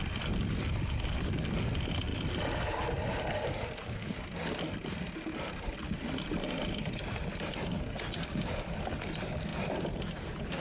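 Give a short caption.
Mountain bike ridden over a rough trail: tyres rumbling on the ground and the bike rattling and clicking over bumps, with wind buffeting the microphone.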